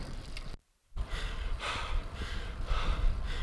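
A cyclist's hard, quick panting, about two breaths a second, from the effort of a steep 20% climb, over a low rumble of wind on the microphone. The sound drops out briefly about half a second in.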